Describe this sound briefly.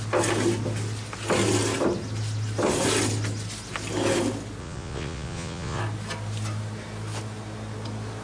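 Steel band blade of a portable sawmill being worked by hand onto its band wheel.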